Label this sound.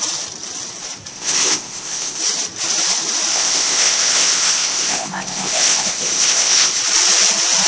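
plastic wrapping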